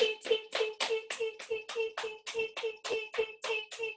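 Hands patting the thighs over jeans in an even run of about fifteen pats, roughly four a second, keeping steady eighth notes.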